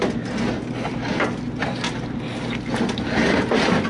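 Irregular clicks, knocks and rattles of handling at a kitchen oven, with a louder clatter near the end.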